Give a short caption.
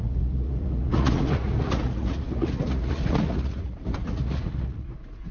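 Light aircraft gliding in without engine power and landing on a rough harvested field: a loud rush of wind and airframe rumble in the cockpit.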